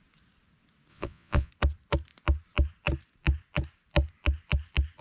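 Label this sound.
axe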